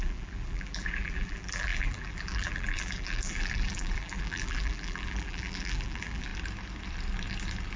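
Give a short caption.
Frothed milk poured in a thin stream from a milk frother jug into a glass of espresso.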